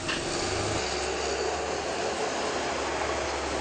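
Steady outdoor background noise with a low, even hum that grows stronger about a second in, and one light knock near the start.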